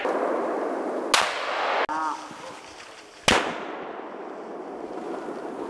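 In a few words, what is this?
rifle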